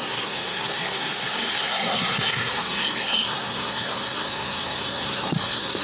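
Besan batter dripping through a perforated ladle into medium-hot oil, the drops sizzling and bubbling steadily as they fry into boondi. One sharp click about five and a half seconds in.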